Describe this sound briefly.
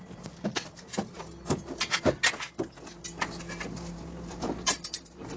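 Irregular knocks and clatters of wall formwork being stripped: metal clamps and plywood panels being knocked loose and handled against scaffolding, over a steady machine hum.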